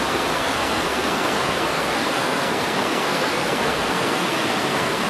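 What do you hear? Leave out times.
Ausable River running over shallow rocky rapids: a steady, even rush of water.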